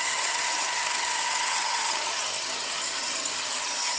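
Reciprocating saw cutting through a dirt bike handlebar to shorten it, running steadily at an even pitch.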